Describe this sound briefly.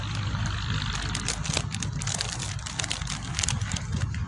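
Plastic bait packets crinkling and crackling as they are handled and opened for dry groundbait powder, in irregular sharp clicks throughout, over a low steady rumble.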